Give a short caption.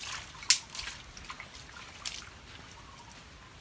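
Water splashing and dripping in a tub as a puppy is lathered and rinsed by hand.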